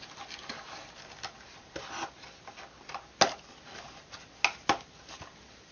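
Thin cardboard game box being handled and pulled open: faint rubbing and scraping of paperboard flaps against each other, with a few sharp taps, one about halfway through and two close together near the end.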